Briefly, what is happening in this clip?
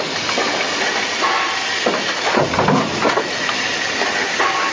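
Power press stamping line running: a steady loud hiss and clatter.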